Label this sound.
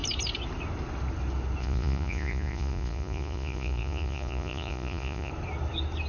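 birds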